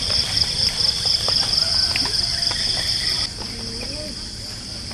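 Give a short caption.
Chorus of night insects in trees.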